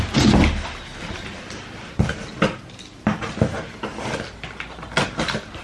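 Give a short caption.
Packaging being handled: irregular rustling and crinkling of plastic bubble wrap, with scattered knocks and bumps.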